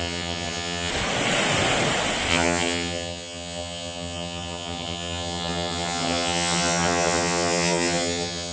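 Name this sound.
sea waves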